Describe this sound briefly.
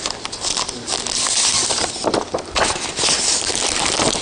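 Sheets of paper rustling faintly as a stack is leafed through by hand, with a few sharper crinkles.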